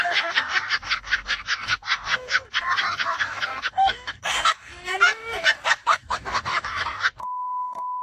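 Rapid high-pitched snickering laughter, many short bursts a second. Near the end it cuts to a steady 1 kHz test-tone beep from TV colour bars, broken once briefly.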